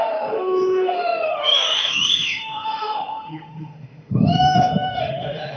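People's voices, including a high wavering cry about two seconds in and a drawn-out vocal sound starting after a brief lull near the end.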